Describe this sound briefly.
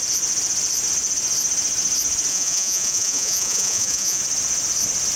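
Cicadas singing in a loud, continuous, high-pitched chorus.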